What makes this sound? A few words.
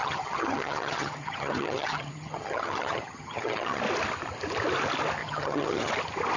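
water splashing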